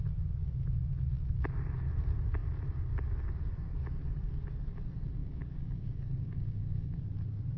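Steady low rumbling background ambience with a few faint clicks scattered through it, the clearest about one and a half seconds in.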